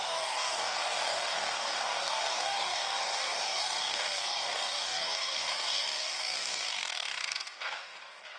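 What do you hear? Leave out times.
Farmall tractor pulling at full throttle, its engine running hard under a loud, dense rattling clatter.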